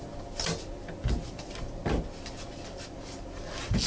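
Hockey trading cards being flicked through one at a time by hand: three short, soft card snaps spaced under a second apart, then a louder double knock near the end as the hands come down on the table.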